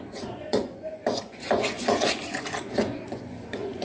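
Metal spoon scraping and clicking against a steel bowl in short, irregular strokes, about two or three a second, as gram flour is mixed with water into a batter.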